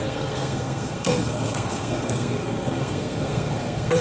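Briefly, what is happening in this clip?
Scattered light taps and clicks of a plastic tube and steel pots being handled.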